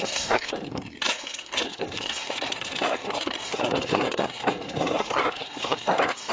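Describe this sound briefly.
Mountain bike ridden over tarmac, heard from a handlebar-mounted camera: a steady rush of wind and tyre noise, broken by irregular knocks and rattles as the bike goes over bumps.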